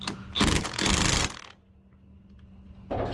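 Cordless impact wrench hammering for about a second as it runs a harness bar mounting bolt tight.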